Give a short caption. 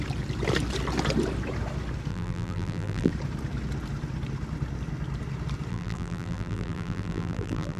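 Wind buffeting the microphone and small waves washing against breakwater rocks.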